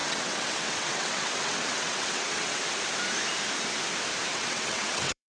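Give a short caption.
Rain falling steadily: a constant, even hiss that does not let up.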